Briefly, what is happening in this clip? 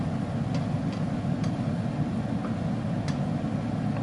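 Honey and rose-petal syrup simmering in a nonstick frying pan: scattered small pops of bubbling over a steady low hum, with a wooden spatula stirring now and then.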